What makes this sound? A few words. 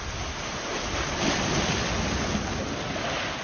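ocean waves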